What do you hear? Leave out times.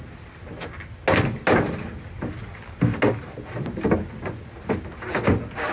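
Rubber mallet blows on a wooden cabinet panel, knocking it loose from the frame.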